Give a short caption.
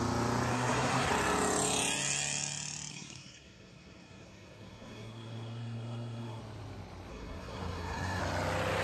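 Antique Brockway trucks' engines running as they drive past one after another.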